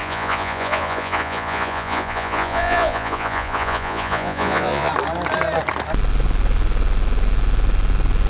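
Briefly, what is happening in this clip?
Crowd voices and talk.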